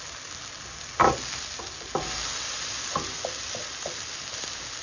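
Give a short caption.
Zucchini and carrot fritters sizzling in a nonstick frying pan while a spatula is worked under them to flip them.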